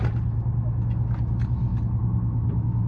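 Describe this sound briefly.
Steady low drone of the fishing boat's engine running, with scattered clicks and rustling from hands working close to the microphone.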